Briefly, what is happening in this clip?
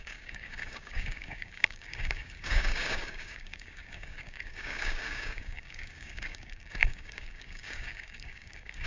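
Skis hissing and sliding through fresh powder snow.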